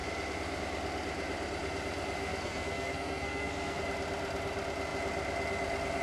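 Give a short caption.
Vintage electric locomotive at a station: a steady deep electrical hum with several held whining tones from its motors and cooling blowers.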